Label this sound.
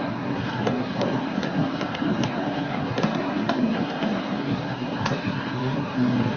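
computer mouse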